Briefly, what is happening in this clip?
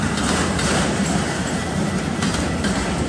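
Freight train of autorack cars rolling past: a steady rumble of steel wheels on rail, with repeated clacks as wheels cross rail joints.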